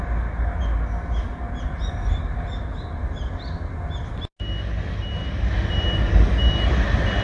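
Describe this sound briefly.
JR Freight HD300 hybrid shunting locomotive hauling a train of tank wagons as it approaches, its running noise growing louder.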